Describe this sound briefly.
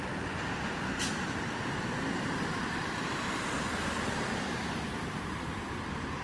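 Heavy diesel fire engines driving past one after another.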